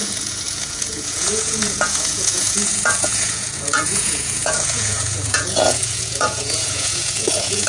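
Onion and spice masala sizzling in oil in an iron kadai while a metal slotted spatula stirs and scrapes it, clinking against the pan about once a second.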